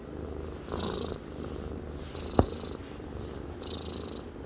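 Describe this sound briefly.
Black-and-white domestic cat purring steadily while being stroked.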